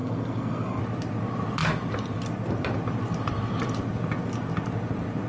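Small plastic clicks and ticks from the parts of an electric salt and pepper mill's housing being handled and pressed together, with one sharper click nearly two seconds in.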